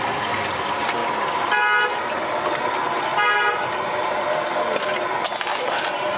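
Vehicle horns honking in street traffic: three short toots about two seconds apart over a steady din of traffic.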